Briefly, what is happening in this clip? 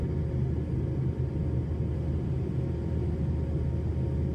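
Cabin noise of a McDonnell Douglas MD-90 airliner in its climb after takeoff: a steady, loud low rumble of airflow and the rear-mounted IAE V2500 turbofan engines, heard from inside the cabin, with faint steady whines above it.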